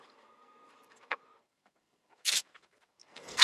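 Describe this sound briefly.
Bowl gouge cutting wet green maple on a spinning square bowl blank on a wood lathe, ribbons of shavings tearing off with a scraping hiss.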